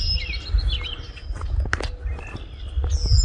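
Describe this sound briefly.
Several songbirds calling and singing, short chirps and warbling phrases overlapping throughout, over a low, uneven rumble.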